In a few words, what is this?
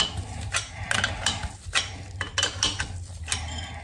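wrench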